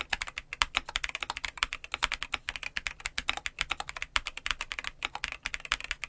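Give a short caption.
Typing on a Monsgeek M3W mechanical keyboard with Akko V3 Cream Blue Pro tactile switches and PBT keycaps.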